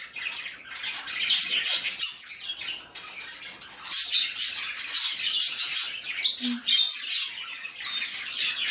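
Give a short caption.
Canaries chirping: many short, high calls in quick, irregular succession.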